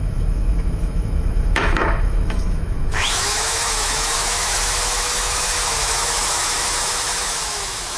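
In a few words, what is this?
electric drill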